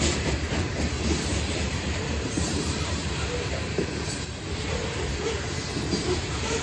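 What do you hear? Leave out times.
Loaded BNSF grain train of covered hopper cars passing close by: a steady, loud rumble of steel wheels on rail, with occasional faint clicks.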